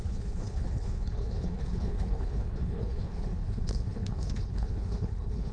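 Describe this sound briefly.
Steady rush of wind over an action camera's microphone, mixed with tyre and road noise from a racing bicycle at speed, with scattered light ticks throughout.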